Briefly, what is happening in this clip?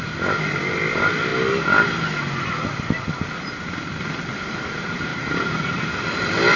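Many motorbike and scooter engines running in a dense crowd of bikes, with repeated revs rising and falling in pitch.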